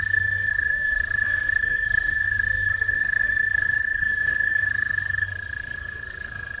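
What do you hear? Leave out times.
Frogs calling at a pond: long, steady high-pitched trills, two or more overlapping.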